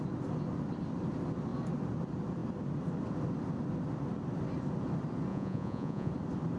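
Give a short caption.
Steady in-flight cabin drone of an Airbus A321-211 (CFM56 turbofans and airflow over the fuselage), heard inside the cabin. It is an even, low rushing noise with a faint steady hum and does not change.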